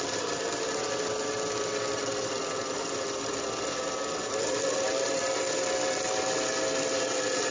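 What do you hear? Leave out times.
Small motor-driven cutter spindle running and cutting the leaves of a seven-leaf clock pinion, a steady mechanical whir with wavering tones that grows louder in stretches as the cutter works.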